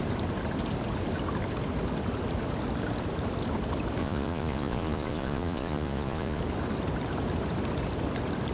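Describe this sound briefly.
Shallow creek water running steadily over stones and through a small gold-prospecting sluice box.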